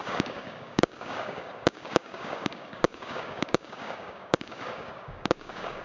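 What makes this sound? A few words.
firework battery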